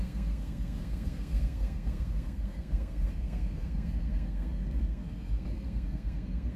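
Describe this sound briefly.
Freight train of covered hoppers rolling by, a steady low rumble with no distinct clanks or horn.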